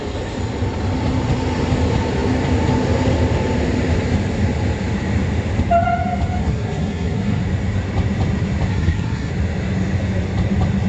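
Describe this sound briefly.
Transfer train of Trenord ETR 521 'Caravaggio' units hauled by E464 electric locomotives rolling past at an even pace, with a steady rumble of wheels on the rails.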